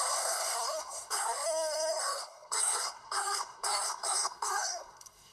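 Rubber squawking chicken toy squeezed by hand, giving two long shrill shrieks and then five short squawks, each rising and falling in pitch.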